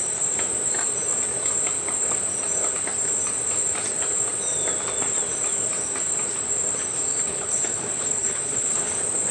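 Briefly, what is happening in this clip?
Steady high-pitched insect chorus, a continuous even buzz from many insects.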